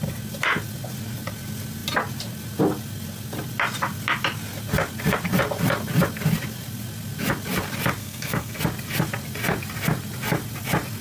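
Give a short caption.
Chef's knife slicing carrots into rounds on a wooden cutting board.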